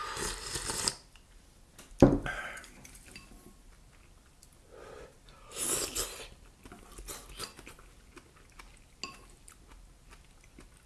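A person eating soup: slurping broth from a ceramic bowl, then a sharp knock about two seconds in as the bowl meets the wooden table. Another slurp follows, with chewing and light clicks of chopsticks.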